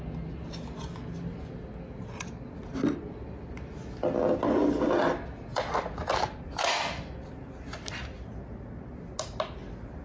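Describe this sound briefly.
Hard plastic clicking and scraping as a battery adapter is handled and slid onto a Makita 18V lithium-ion battery pack.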